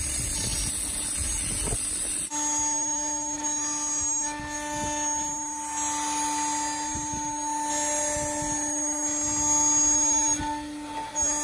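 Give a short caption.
CNC router spindle running and its bit cutting clear acrylic sheet: a steady whine over the noisy rasp of the cut.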